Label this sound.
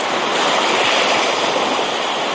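water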